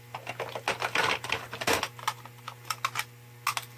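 Small plastic blush compacts clicking and clacking as they are handled, a run of irregular sharp clicks, the loudest about two seconds in.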